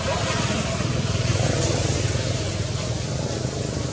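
A steady low rumble under an even hiss, like a motor vehicle running nearby, with faint voices in the background.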